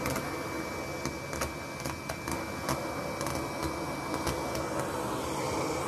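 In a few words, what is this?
vacuum cleaner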